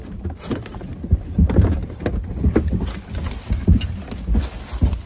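Irregular dull thumps and metal knocks from an Owens aluminum diamond-plate dog box as its door latch is worked and the dogs inside shift about.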